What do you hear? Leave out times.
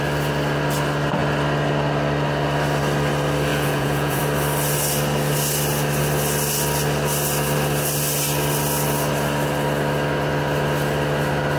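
Electric shop fan humming steadily.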